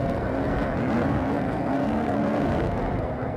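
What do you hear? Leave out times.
KTM EXC enduro motorcycle engine revving hard through the gears from a mass race start, its pitch repeatedly climbing and dropping with each shift.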